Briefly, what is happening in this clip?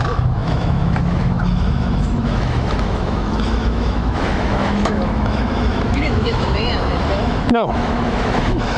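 Suzuki GSX-R600 inline-four engine idling with a steady, slightly wavering low hum, under street noise.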